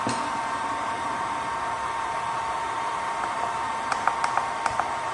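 Light clicks from the keys of a variable frequency drive's front keypad being pressed to step through parameters: a quick run of several from about three and a half seconds in, then two more near the end. Under them is a steady background hiss with a faint steady tone.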